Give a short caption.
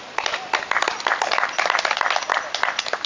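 A small group clapping.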